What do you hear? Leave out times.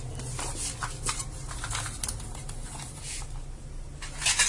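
Sony TC-V7 cassette deck's mechanism clicking and clunking: scattered sharp clicks.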